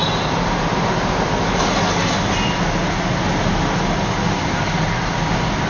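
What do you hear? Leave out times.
Steady low rumble and hiss of background noise, with a few faint, brief high tones now and then.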